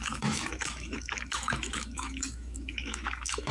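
A person chewing a mouthful of breakfast food up close to the microphone: a run of irregular wet mouth clicks and smacks.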